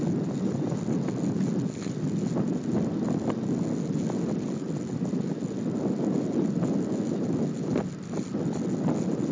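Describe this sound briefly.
Steady rushing noise of a Brompton folding bicycle riding along a paved road: wind on the microphone mixed with tyre noise, with a few faint clicks.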